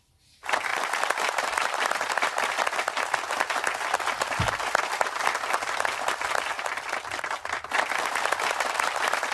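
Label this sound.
applause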